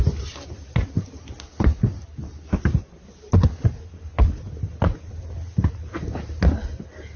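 Hiking footsteps on sandstone rock steps and slickrock, a short scuffing tap at a steady walking pace of a little more than one step a second.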